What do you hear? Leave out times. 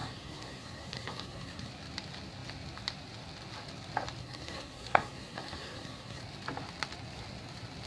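Rice and chopped asparagus sizzling in a non-stick frying pan as they are sautéed dry, before any liquid goes in, while a wooden spatula stirs them continuously. The spatula's scrapes and knocks on the pan come as irregular light clicks over the steady sizzle.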